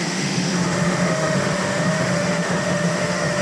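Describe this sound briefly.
A 5-inch gauge model Drewry shunter locomotive hauling a loaded train of passenger cars.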